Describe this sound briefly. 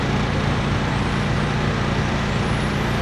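Electric 1/10-scale RC touring cars with 17.5-turn brushless motors racing, their faint high whine rising and falling as they lap over a steady background noise.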